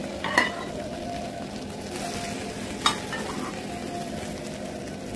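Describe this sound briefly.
Metal spoon scooping and spreading chunky tomato sauce over roasted eggplant and peppers in a glass baking dish: a wet, crackling hiss with a few sharp clicks of the spoon.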